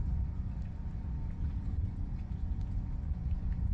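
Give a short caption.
Wind buffeting the microphone with a steady low rumble, over a faint steady hum.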